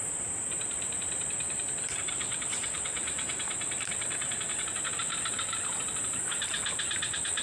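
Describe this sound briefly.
Insects calling: a steady high-pitched drone.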